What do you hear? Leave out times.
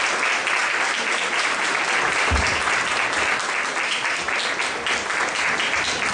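A crowd applauding: steady, dense clapping from many hands, going on without a break.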